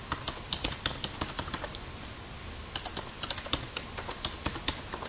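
Typing on a computer keyboard: faint key clicks in quick, uneven runs, several a second.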